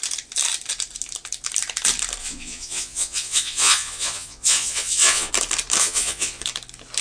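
Foil wrapper of a Topps Chrome trading card pack crinkling in the hands as it is torn open, a run of sharp crackles with the loudest a little past halfway.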